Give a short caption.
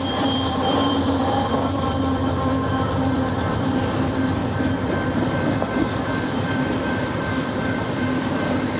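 Norfolk Southern GE AC44C6M diesel locomotives blowing their multi-chime air horn.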